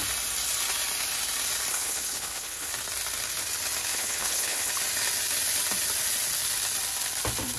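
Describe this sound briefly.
Pork chops sizzling steadily in hot oil in a nonstick frying pan, with a few sharp knocks.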